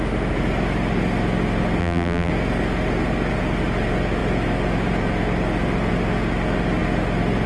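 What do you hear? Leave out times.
An engine running steadily, with a constant low hum and no change in speed.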